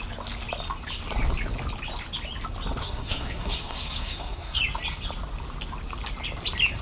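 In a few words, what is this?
bulbul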